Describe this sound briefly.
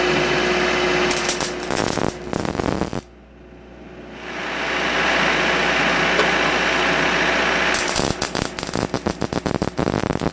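MIG welding arc on steel mounting brackets being welded to an iron stair rail: a steady hiss broken by stretches of dense, irregular crackle.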